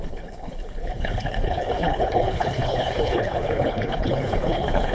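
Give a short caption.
Scuba divers breathing through their regulators underwater.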